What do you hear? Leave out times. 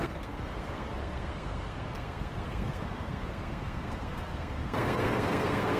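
City street ambience: traffic noise with some distant voices.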